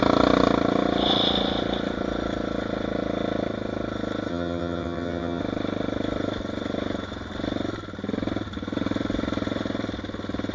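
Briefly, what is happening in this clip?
Honda 400EX ATV's single-cylinder four-stroke engine revving hard under throttle while riding, with brief drops off the throttle now and then.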